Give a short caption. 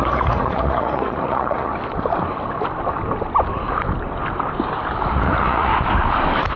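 Ocean whitewater rushing and churning around a surfer's action camera, muffled, with gurgling as the camera goes under into bubbling foam at times.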